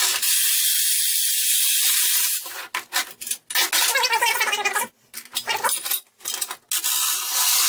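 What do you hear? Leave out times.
DeWalt cordless right-angle drill with a socket bit running in several bursts, spinning the threaded rod of a square-tube screw-jack elevator to take it apart.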